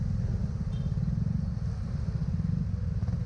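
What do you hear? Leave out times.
Steady low rumble of a motor scooter riding through traffic on a wet road.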